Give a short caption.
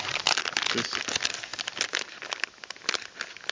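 Crinkling and crackling of a plastic soft-bait package being handled in the hands, a dense run of quick rustles.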